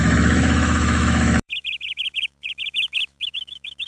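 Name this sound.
engine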